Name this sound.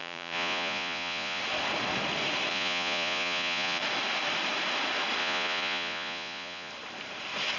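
sea waves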